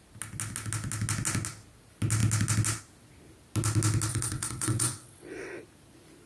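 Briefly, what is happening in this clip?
A small piece of eraser dabbed again and again on a graphite pencil drawing on paper over a hardboard clipboard: four short runs of quick, faint taps. The dabbing lifts graphite to make soft highlights in the shading.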